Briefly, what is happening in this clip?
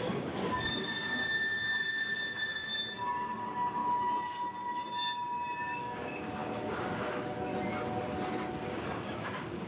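Freight train of covered hopper cars rolling past at a grade crossing: a steady rumble of wheels on rail, with several stretches of drawn-out pitched squealing.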